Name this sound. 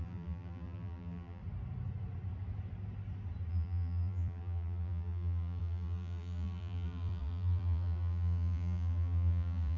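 road traffic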